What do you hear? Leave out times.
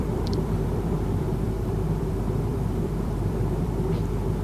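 Steady jet airliner cabin noise in cruise, the low rumble of engines and airflow heard from a window seat.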